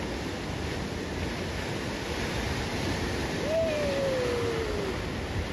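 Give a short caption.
Ocean surf washing steadily against the rocks of a jetty.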